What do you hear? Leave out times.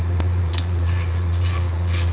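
Electric stand mixer running steadily with a low motor hum, its flat beater creaming butter and sugar in a metal bowl.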